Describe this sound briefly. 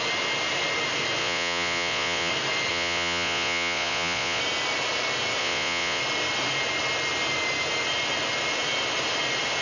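Harbor Freight portable band saw cutting through steel: a steady motor whine over the rasp of the blade.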